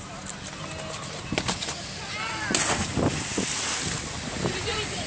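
Voices calling out over wind noise on the microphone, with a few short loud peaks.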